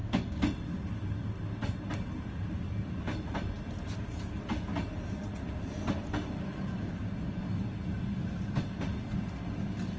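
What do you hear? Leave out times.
ET2 electric train running along the line, heard from inside the car by the door: a steady low rumble with sharp clicks and knocks from the wheels and car now and then.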